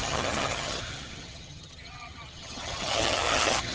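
Small waves washing onto a sandy shore, swelling near the start and again about three seconds in, with wind rumbling on the microphone.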